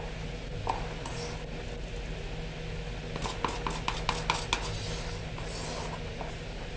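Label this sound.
spatula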